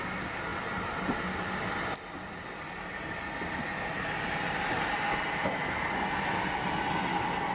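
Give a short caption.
Caledonian Railway 812 Class 0-6-0 steam locomotive No. 828 pulling away and running past.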